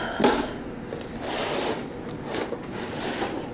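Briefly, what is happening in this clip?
Laminated shelf unit being tipped and shifted about on a sheet of cardboard: a string of knocks and clicks.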